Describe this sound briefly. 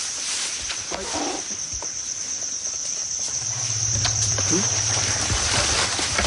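Crickets or other insects making a steady high-pitched drone.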